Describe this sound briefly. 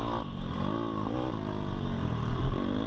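On-board pit bike engine, heard close up, revving up and down again and again as the throttle opens and closes through the corners and straights, with a couple of sharp knocks along the way.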